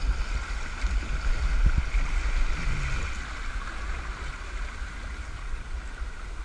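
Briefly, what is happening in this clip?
Rushing water of a shallow rocky rapid around a canoe, with a low rumble on the microphone.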